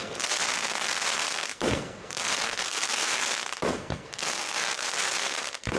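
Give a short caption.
Firework battery.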